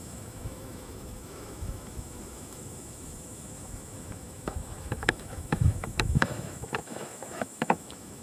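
Steady high-pitched insect chirring from the summer grass, with a cluster of sharp clicks and knocks about halfway through.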